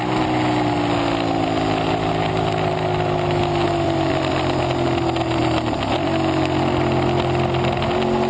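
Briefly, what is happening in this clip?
Ducati 848 Evo Corse's V-twin engine running hard at track speed, its pitch climbing under acceleration and falling again and again.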